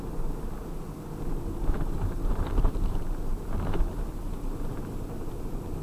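Driving noise of a van on a narrow country road, picked up by a dash cam in the cab: a steady low rumble of engine and tyres, with a few louder knocks and rattles between about one and a half and three and a half seconds in.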